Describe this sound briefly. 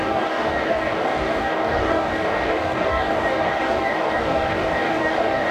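Diesel freight locomotive running steadily: an even drone with several constant whining tones that do not change in pitch.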